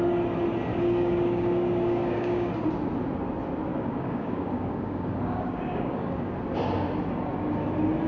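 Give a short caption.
AAV-7A1 amphibious assault vehicle's diesel engine running, with its steel tracks clattering as it pivots on a steel deck. The engine note rises and falls with the throttle.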